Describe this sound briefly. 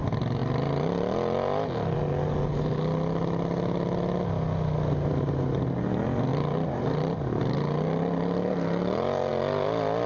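Racing lawn mower's engine heard on board at full race, revving up on the straights and dropping back into the turns, its pitch rising and falling several times.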